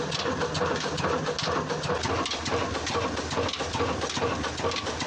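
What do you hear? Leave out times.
Old Ruston Hornsby horizontal single-cylinder diesel engine running steadily, its big flywheel spinning, with an even, rapid, repeating beat.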